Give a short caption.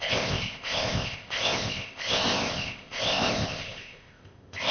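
Handheld power drill turning a bushing facing cutter, shaving down the bushing on a Model T drive shaft tube so the U-joint will fit.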